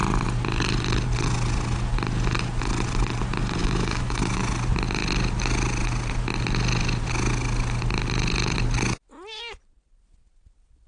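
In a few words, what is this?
cat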